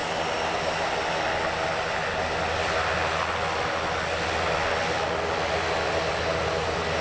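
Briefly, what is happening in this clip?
Cessna 208B Grand Caravan EX's Pratt & Whitney PT6A-140 turboprop running steadily, a turbine whine over a propeller drone.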